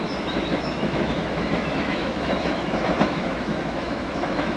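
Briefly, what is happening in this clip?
Freight train rolling away along the track: a steady rumble of wagons on the rails, with wheels clacking over rail joints a few times.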